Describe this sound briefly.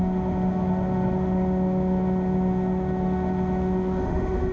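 Excavator engine running steadily, heard from inside the closed cab while the grapple is being worked, with a low droning tone that comes and goes several times.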